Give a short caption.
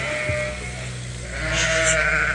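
A flock of Dorset sheep, ewes and lambs together, bleating constantly in many overlapping, wavering calls.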